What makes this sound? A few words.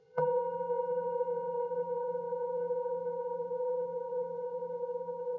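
singing bowl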